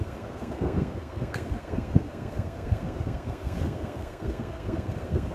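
Uneven low rumbling and buffeting on a headset microphone, like wind or rubbing on the mic as the wearer moves, with a couple of small knocks about one and a half and two seconds in.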